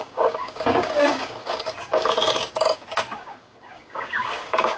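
Irregular clinks and taps of a utensil against a glass jar of water, some of them ringing briefly, as baking soda is stirred in to make the electrolyte.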